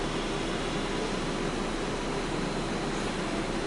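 Steady hum and hiss of a MARTA rapid-transit railcar standing at the platform with its doors open, its air-conditioning and ventilation running.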